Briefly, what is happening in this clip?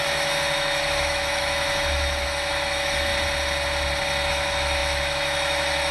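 Align 700E electric radio-controlled helicopter in flight, heard from a camera mounted on it: a steady whine of several even tones from the motor and rotor over a low rumble that swells and fades.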